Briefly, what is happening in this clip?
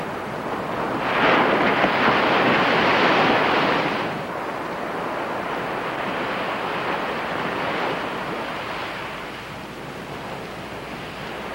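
Small waves breaking and washing up a sandy beach, the surf swelling and fading in surges.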